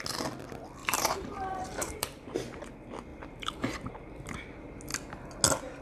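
A person biting into a crisp tostada topped with carne con chile and chewing it, in a run of irregular loud crunches close to the microphone.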